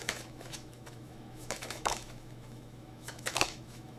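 Tarot cards being shuffled and handled by hand: a scattered handful of soft flicks and snaps of card stock, several of them close together near the end, over a low steady hum.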